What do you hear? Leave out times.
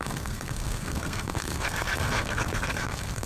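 Sticks and brush rustling, crackling and snapping as they are handled and worked.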